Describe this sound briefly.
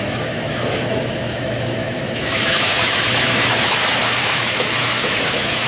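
A cleaver chops onions on a plastic cutting board, several quick sharp knocks.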